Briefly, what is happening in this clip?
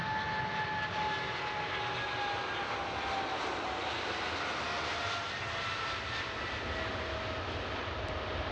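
Emirates Boeing 777-300ER's GE90-115B turbofans running with a strong, high whine over a steady roar as the airliner taxis.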